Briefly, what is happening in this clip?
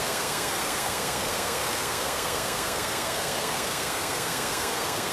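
Loud, steady rushing noise of a model jet's JetCat turbine and the airflow in flight, picked up by a camera riding on the airframe right behind the engine nacelle.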